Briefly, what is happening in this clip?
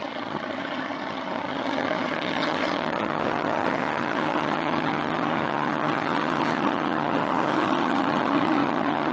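EMD 567 diesel prime mover of a GP9RM locomotive running under load as it pulls past.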